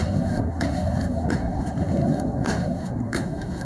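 A deck of tarot cards being shuffled by hand, with five sharp card snaps at uneven intervals over a steady low hum.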